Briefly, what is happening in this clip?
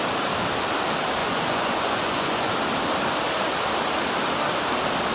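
Rushing water of a shallow, rocky stream tumbling over rapids: a steady, even rush.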